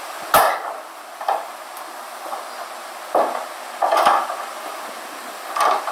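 Interior doors being handled, opened and shut: a sharp knock about half a second in, the loudest, then a string of softer knocks and latch clicks, over a steady hiss.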